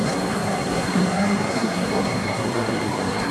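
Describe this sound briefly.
Toei 8800-series streetcar running past at low speed on street track: a steady rumble of wheels and motors, with a thin, steady high tone from the wheels on the rails.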